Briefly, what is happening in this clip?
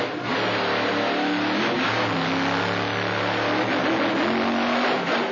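Monster truck engine at hard throttle, revving up and down repeatedly as the truck drives and jumps.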